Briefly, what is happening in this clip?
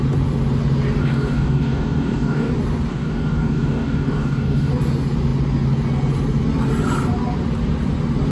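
Steady low hum of background noise, with a few faint clicks and taps.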